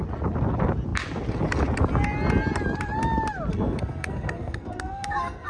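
A starting pistol cracks about a second in to start a 400 m race, followed by spectators' long drawn-out shouts and rhythmic clapping, about four claps a second, over a steady low rumble of wind on the microphone.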